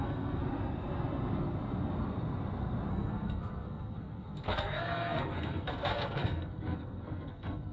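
A steady low rumble, then about halfway through a sudden mechanical clatter with a brief whine and a string of irregular knocks as a Phalanx close-in weapon system mount slews and elevates its gun on a warship's deck.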